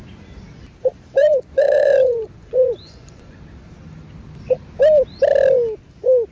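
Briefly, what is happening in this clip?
Spotted dove cooing in repeated phrases.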